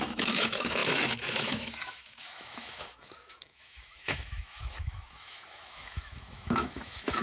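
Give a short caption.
Irregular scraping and rubbing strokes, with a sharp knock now and then.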